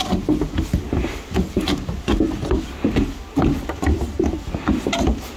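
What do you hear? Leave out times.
Footsteps on a wooden boardwalk.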